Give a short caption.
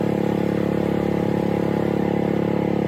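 Small boat engine running steadily.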